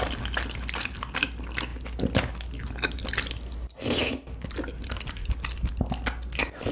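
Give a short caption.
Close-miked slurping and chewing of a mouthful of creamy spicy noodles: quick wet smacks and clicks of lips and mouth, one after another.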